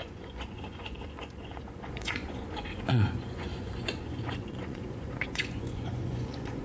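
Close-miked chewing and biting of a fried skewered Thai sausage, with soft mouth sounds and small clicks. A brief sound from the eater's voice comes about three seconds in.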